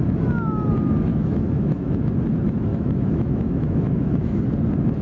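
Steady cabin noise of an Airbus A320 climbing out after takeoff, heard inside the cabin: the low rumble of the engines at climb power mixed with rushing airflow.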